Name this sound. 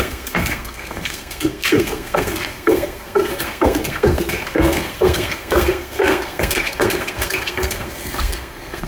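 footsteps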